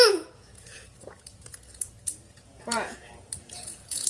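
A child's loud, steady, closed-mouth "mmm" hum, a reaction to a sour candy in his mouth, ending about half a second in. Then it is quiet apart from a few faint clicks, until a child says "What?" near the end.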